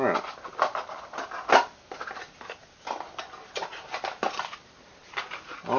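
Irregular sharp clicks and crackles of a GoPro 7's retail packaging being handled and pried at to get the camera free of its box, the loudest click about one and a half seconds in. A short mumble at the very start.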